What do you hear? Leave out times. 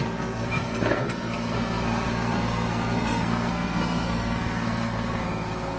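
Kubota U35-4 mini excavator's diesel engine running steadily under hydraulic load as it digs and dumps soil, its note shifting slightly as the arm works.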